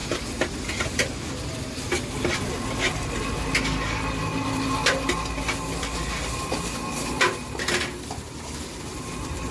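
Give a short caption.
Steel ladle clanking and scraping against a wok in irregular strokes as chilli chicken is stir-fried, over the steady noise of a gas burner and frying.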